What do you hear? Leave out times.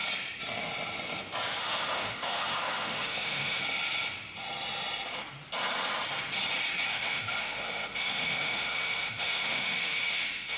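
Compressed air from a blow gun hissing into the engine's oil drain hole through a rag, surging and easing in repeated blasts, to blow the last of the old oil out of the crankcase.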